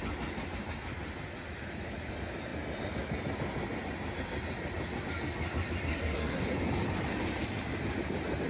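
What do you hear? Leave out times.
Long string of open-top freight cars rolling past on steel wheels: a steady rumble of wheels on rail with repeated clickety-clack as the wheels cross the rail joints. A heavier low rumble fades in the first moment as the locomotives move off.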